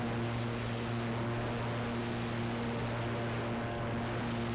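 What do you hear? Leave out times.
Electric motor and propeller of a Multiplex EasyCub model airplane running steadily in flight, picked up very loud by a camera mounted on the plane, with a dense rush of air noise.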